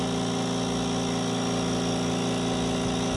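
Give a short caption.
Small portable air compressor running steadily with a motor hum, pressurizing an RV's water lines to about 15 PSI to blow the water out for winterizing.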